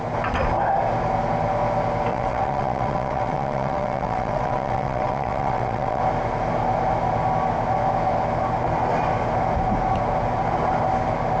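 A steady machine hum with a constant whine, getting louder with a sharp knock about half a second in. A few light clicks and another knock near the end come from handling the exhaust header during wrapping.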